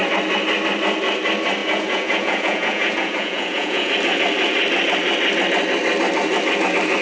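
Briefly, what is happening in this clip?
O-gauge model train running.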